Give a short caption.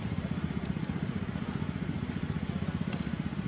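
Steady outdoor background noise, heaviest in the low range, with no distinct events.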